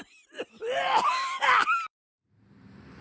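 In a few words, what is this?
voice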